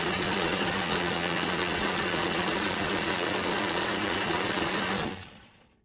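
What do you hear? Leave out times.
Electric kitchen blender running in four long bursts with short stops between them. It is chopping green mango, hot peppers, garlic and a little water into mango sour.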